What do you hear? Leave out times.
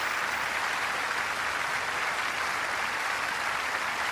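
A large crowd applauding.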